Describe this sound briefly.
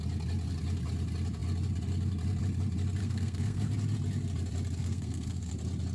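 V8 engine in a Datsun 240Z idling steadily, with a few light throttle blips.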